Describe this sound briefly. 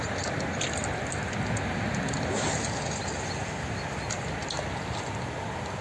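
Steady wash of a fast river current and wind, with scattered short, faint high ticks.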